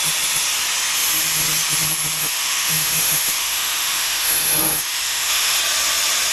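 Electric angle grinder with an abrasive disc grinding plasma-cut slag off the edges of a small steel arrowhead. A steady hiss of metal being ground over the motor's high whine, dying away near the end.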